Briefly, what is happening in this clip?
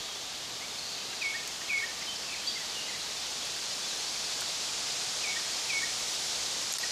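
Steady hiss of a flowing creek, with a small bird giving short paired chirps now and then.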